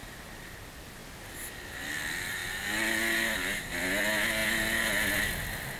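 Motocross bike engine heard through a helmet camera under steady wind noise, its pitch rising and falling as the throttle is worked from about two and a half seconds in for a couple of seconds.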